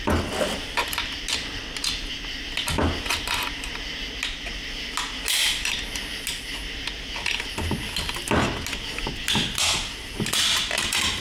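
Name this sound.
transmission parts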